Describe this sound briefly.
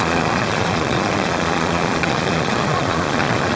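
Steady rushing background noise with a few faint ticks.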